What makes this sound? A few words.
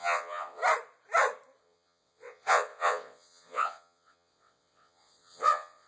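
dog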